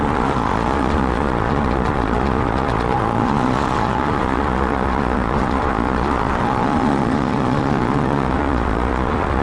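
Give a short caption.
Steady road and engine noise of a car driving, heard from inside the cabin.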